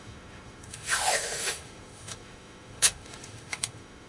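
Masking tape pulled off its roll in one short rip about a second in, followed by a sharp click and two faint ticks near the end.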